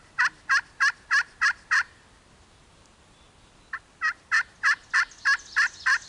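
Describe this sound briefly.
Turkey yelping.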